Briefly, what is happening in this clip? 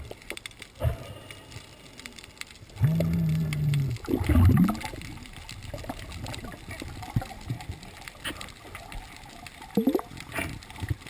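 Underwater sound picked up through a camera housing.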